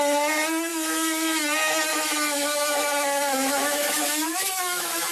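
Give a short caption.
DeWalt cordless oscillating multi-tool running steadily, its blade cutting along the edge of a fibreglass boat floor where it meets the hull side. The high whine holds one pitch and dips briefly several times as the blade loads up.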